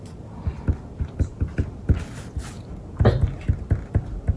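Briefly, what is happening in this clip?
Fine-tip felt pen dotting onto a paper cutout on a craft mat.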